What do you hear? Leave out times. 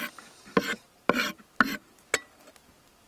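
Knife chopping vegetables on a wooden cutting board.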